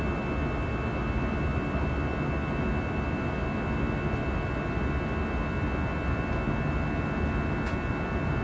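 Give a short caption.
Inside the cabin of an Airbus A320-214 in its climb, beside its CFM56-5B engine: a steady roar of engine and airflow with a cluster of steady tones over it. The tones are the fan's buzzsaw note at climb thrust.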